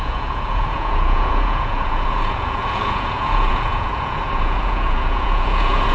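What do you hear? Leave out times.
Motorcycle running on the road.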